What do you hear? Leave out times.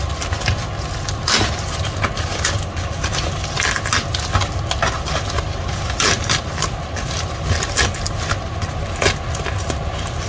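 Plastic courier mailer crinkling and rustling as it is handled and cut open with scissors.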